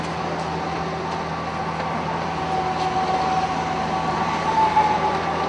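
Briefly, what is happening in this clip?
Street traffic noise, steady throughout, with a constant droning hum under it.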